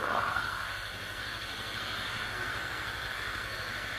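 Kawasaki Ninja 300's parallel-twin engine running steadily, with a hiss over it. Right at the start there is a brief sound falling in pitch.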